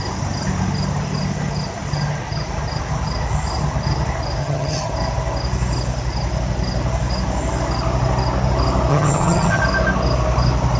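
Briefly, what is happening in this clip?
Cricket chirping faintly, a high chirp repeating at an even pace, over a low background rumble.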